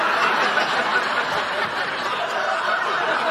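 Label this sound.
audience laughter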